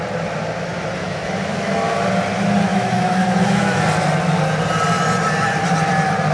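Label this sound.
race car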